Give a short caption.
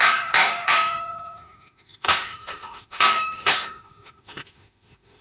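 Homemade bird and animal scarer: wire hooks on a turning fan's shaft strike a steel thali plate, giving a series of metallic clangs that ring on after each hit. The clangs come in bursts with pauses between.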